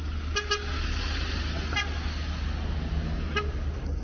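Vehicle horn giving short toots, a quick double beep and then two single beeps, over a steady low rumble of street traffic.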